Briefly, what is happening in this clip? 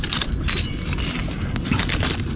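Glass bottles and debris clinking and rattling as they are moved by hand, in a few quick clusters of sharp clinks.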